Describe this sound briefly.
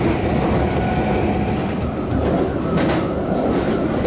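Kintetsu electric train running at speed, heard from inside the car: a steady rumble of wheels on the rails, with clicks from rail joints and a faint steady hum.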